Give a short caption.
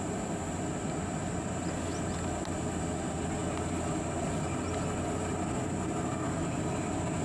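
Volvo FH16 tipper truck's 16-litre straight-six diesel running as the truck approaches on a dirt haul road, the engine and road noise growing steadily louder.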